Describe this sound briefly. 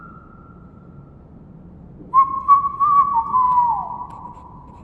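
Whistling.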